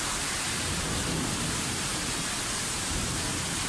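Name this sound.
rain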